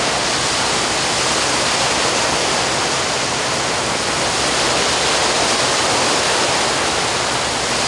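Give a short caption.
Small waves washing onto a shallow sandy beach.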